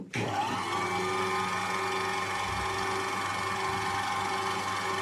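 Emco Unimat 3 mill head's electric motor switched on with a couple of sharp clicks, spinning up to speed in under a second and then running steadily with a fly cutter set at about 560 RPM.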